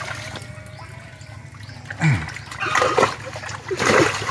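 Water splashing and dripping as large chital fish are lifted and handled in a net in shallow water, with the loudest splash about three and a half seconds in. Brief voices break in now and then.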